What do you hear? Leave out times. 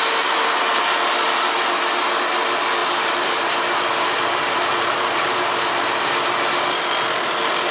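Lucas horizontal boring mill running with its 8-inch face mill taking a 0.025-inch pass across a metal angle plate.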